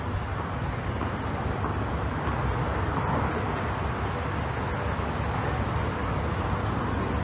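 Steady outdoor ambient noise at a tennis court: an even low rumble with a hiss above it, and no ball strikes.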